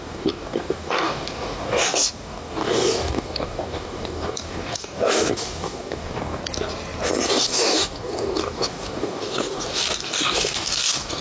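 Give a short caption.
Close-miked biting and chewing of soft snow-skin mochi (xue mei niang) with a gooey filling, in irregular bursts of mouth noise.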